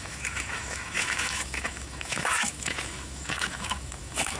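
Footsteps on dry grass and crumbly soil, quiet and irregular: light rustles and crunches, with a louder crunch about two and a half seconds in and a sharp click about four and a half seconds in, as a plastic bucket passes close by.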